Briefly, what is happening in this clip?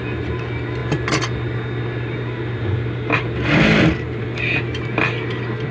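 Juki industrial sewing machine's motor humming steadily while idling.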